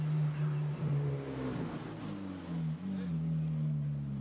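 Ferrari 430 GT3's V8 race engine running at low revs as the car moves slowly, with a couple of small throttle blips. A thin high steady whine sits over it for a couple of seconds in the middle.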